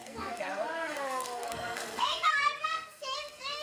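Excited children's voices without clear words: a drawn-out call, then high-pitched squeals from about two seconds in.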